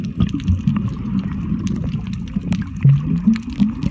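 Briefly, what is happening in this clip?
Sea water heard through a camera held underwater: a low, muffled rumble with many scattered sharp clicks.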